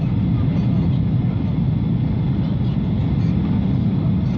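Steady in-flight cabin noise of a Boeing 737-800 heard from a window seat over the wing: the low, even rumble of its CFM56-7B turbofan engines blended with the rush of air past the fuselage, unchanging throughout.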